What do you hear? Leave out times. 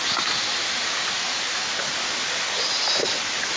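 Steady hiss of Midorigataki, a thin waterfall falling down a mossy cliff face.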